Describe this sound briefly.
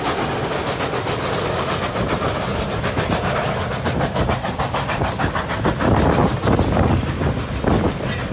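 Two steam locomotives, Strasburg Rail Road 89 and 90, working hard together at the head of a freight train.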